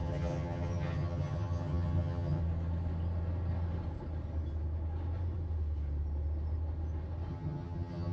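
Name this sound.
bulldozer engine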